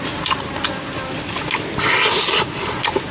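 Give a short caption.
Close-up eating sounds of a person biting into a piece of cooked black chicken: many sharp lip smacks and clicks of chewing, tearing meat from the bone.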